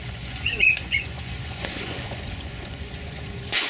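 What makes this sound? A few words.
shotgun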